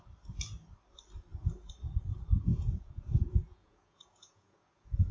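Computer mouse clicking: a handful of short, scattered clicks, two of them close together near the end, over dull low thumps.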